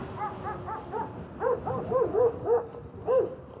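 Dog barking repeatedly, about a dozen short barks, three or four a second.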